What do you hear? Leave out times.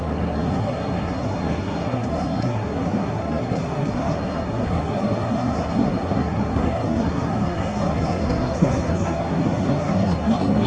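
Steady low rumble and churning of passing paddle steamers on the river.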